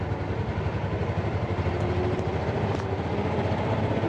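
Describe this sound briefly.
Busy street traffic with a steady low rumble of engines.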